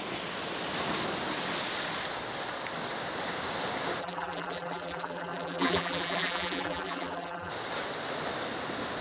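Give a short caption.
Small waves breaking and washing up over a pebble beach: a steady wash of surf with several bigger waves surging in with a louder hiss.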